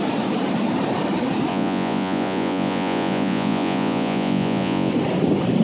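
A river weir in flood, heavy floodwater pouring over it in a steady, even rush of water.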